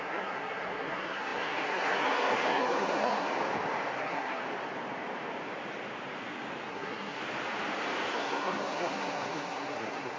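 Cars passing on a street, their tyre and road noise rising and fading twice, first about two and a half seconds in and again about eight and a half seconds in.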